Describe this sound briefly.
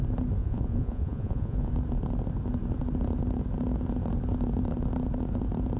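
Car driving, heard from inside the cabin: a steady low rumble of tyres on the road and the engine, with a constant hum underneath.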